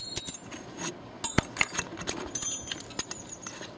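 Scattered light metal clinks and pings, a few with a short high ring, as gloved hands handle a 36-volt e-bike rear hub motor with its freewheel cassette clamped in a vise.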